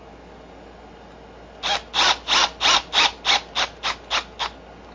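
Cordless drill-driver driving a small hex screw into an RC truck's center brace, run in about ten short bursts that get shorter and quicker toward the end.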